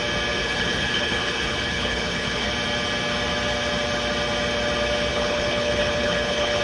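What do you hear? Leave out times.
Bell & Gossett circulating pump and its electric motor running in a boiler room, a steady hum with steady whining tones over it, while air is being bled from the pump's volute to stop cavitation.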